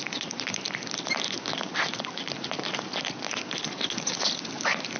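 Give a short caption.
Domestic cat eating moist homemade tuna cake: rapid, continuous chewing, smacking and licking.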